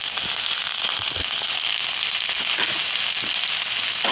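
Sliced bell peppers, onion and spring onion sautéing in olive oil in a frying pan: a steady high sizzle dotted with crackles and pops, with a few soft knocks.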